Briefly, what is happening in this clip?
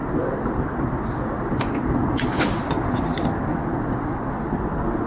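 Steel vernier caliper being slid and set against a machined metal block: a few light, sharp metallic clicks and taps over a faint steady background hum.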